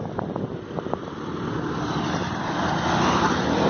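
Motorbike running while being ridden, its engine hum under rushing wind and road noise that grows louder toward the end.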